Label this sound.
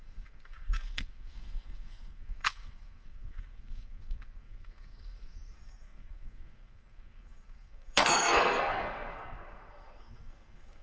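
pistol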